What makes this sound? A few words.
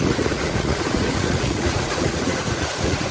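wind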